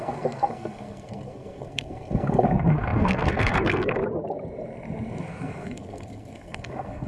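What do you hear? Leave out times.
Scuba diver breathing through a regulator underwater. There are four long rushes of exhaled bubbles, with quieter intake hiss between them.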